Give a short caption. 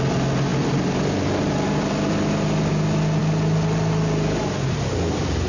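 Motorboat engine running at speed, with water rushing past the hull.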